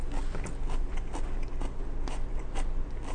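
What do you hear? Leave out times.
Close-up chewing of crunchy stir-fried cabbage and rice.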